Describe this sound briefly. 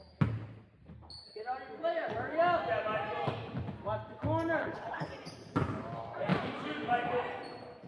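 A basketball dribbling and bouncing on a hardwood gym floor.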